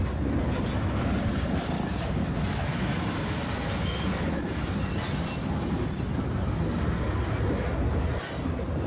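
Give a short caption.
Freight train of covered hopper cars rolling past, steel wheels running on the rails with clacking and squealing. Its steady, loud rumble carries on after the last car passes.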